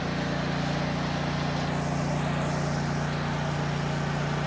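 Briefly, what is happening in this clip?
Truck engine running steadily at an even speed, a low, unchanging engine note.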